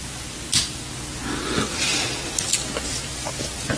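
One sharp click a little under a second in: the Scott Archery Little Goose II wrist trigger release firing, its jaw snapping open at a light touch of a trigger set to short, touchy travel. A couple of very faint ticks follow; otherwise near silence.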